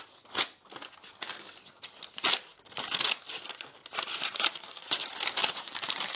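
Paper wrapping crinkling and rustling in irregular crackles as it is pulled off and unfolded from around headphones, getting busier in the second half.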